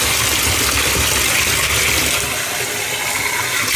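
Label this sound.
running water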